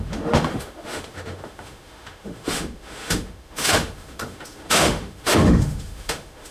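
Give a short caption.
Shower wall panel knocking and thumping irregularly as it is pushed and rocks on the shower base.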